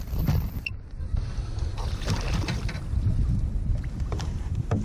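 Wind rumbling on the microphone, with several sharp knocks and splashes as a hooked largemouth bass thrashes at the surface.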